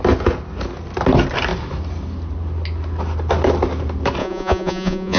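Dull scissors cutting at a cardboard mailer box, and the box being handled and pried open: a handful of sharp snips and cardboard knocks, the loudest about a second in and again near the end.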